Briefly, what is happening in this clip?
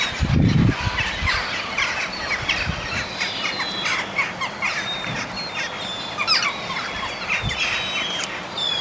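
Many birds calling.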